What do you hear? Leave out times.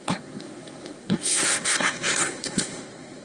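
Scattered clicks of a computer keyboard and mouse.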